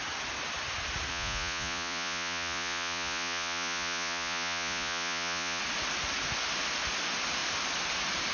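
Steady rushing of water from a wide tiered waterfall cascading over rock ledges into a pool, growing slowly louder.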